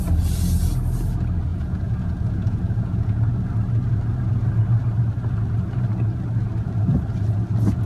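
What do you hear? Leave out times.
Engine of a 2015 Audi S3, a turbocharged 2.0-litre four-cylinder, heard from inside the cabin while it drives slowly: a steady low drone over tyre noise, with a few sharp clicks.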